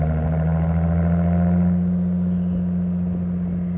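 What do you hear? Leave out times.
Straight-piped exhaust of a B6 Audi A4 2.7T, the engine idling between revs.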